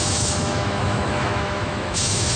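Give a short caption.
Paint spray guns on robotic arms hissing steadily as they spray an aircraft fuselage.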